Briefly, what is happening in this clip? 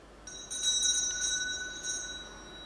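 A bell struck several times in quick succession.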